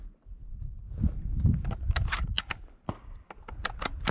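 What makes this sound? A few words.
shotgun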